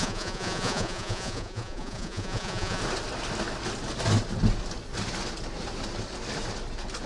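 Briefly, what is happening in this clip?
Cardboard box being handled right against the microphone: uneven scraping and rustling of cardboard that swells and fades.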